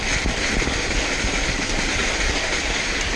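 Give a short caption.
2014 Giant Trance Advanced SX mountain bike ridden fast on a dirt and sand trail: a steady rumble and hiss of the tyres rolling over the ground, with scattered knocks and rattles as the bike goes over bumps.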